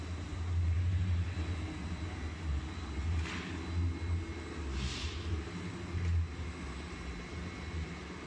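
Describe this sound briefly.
Veneer rotary peeling lathe running with a loud, steady low motor hum.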